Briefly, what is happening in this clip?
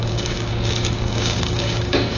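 Food-stall ambience: a steady low hum with a light hiss, broken by a few light clicks and taps as fruit is placed into a crepe cone.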